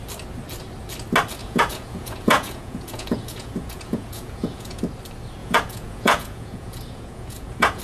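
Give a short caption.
Scattered sharp metallic clicks and clinks, some bunched in quick runs, from a hand ratchet and other tools working on bolts.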